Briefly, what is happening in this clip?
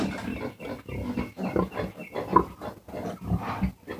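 Piglets and a sow grunting, a dense run of short, irregular grunts.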